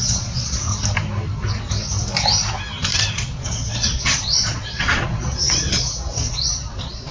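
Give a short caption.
Baby macaque squealing in distress while an adult handles it roughly.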